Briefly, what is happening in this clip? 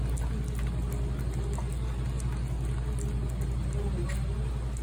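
A tabby cat chewing wet cat food from a plate, with scattered small clicks and smacks, over a steady background of rain.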